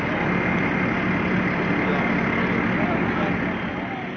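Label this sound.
fire truck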